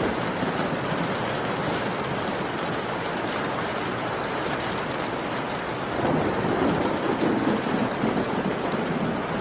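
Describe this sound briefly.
Steady rain.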